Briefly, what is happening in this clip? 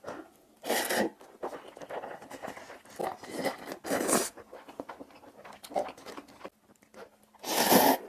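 Close-miked mouth sounds of a person eating spicy instant fried noodles.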